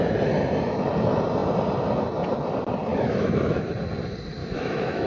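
Handheld propane torch burning with a steady hissing flame as it is held to charcoal briquettes in a chimney starter to light them.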